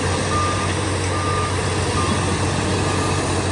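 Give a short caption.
Heavy diesel engines of a crawler bulldozer and a Shacman dump truck running under load.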